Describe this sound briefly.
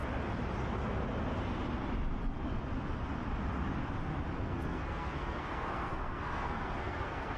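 Jet engines of a Boeing 757 at climb power as the airliner departs: a steady, continuous jet roar.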